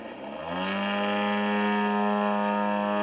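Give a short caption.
Radio-controlled model aeroplane's motor and propeller.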